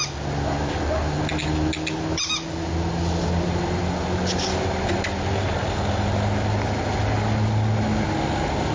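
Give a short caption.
Scattered light clicks and rustles as a black puppy plays with a small rubber ball on dry grass, over a low steady hum.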